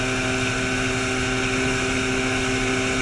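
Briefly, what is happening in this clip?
Antique outboard motors running at steady high speed, with water rushing past the hulls.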